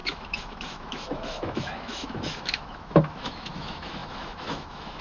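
Trigger spray bottle of cleaner squirted in quick short hisses, about four or five a second, then a single knock a little after three seconds in.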